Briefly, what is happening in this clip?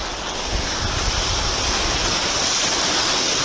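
River water rushing and splashing against an inflatable boat running through rapids, with wind buffeting the microphone.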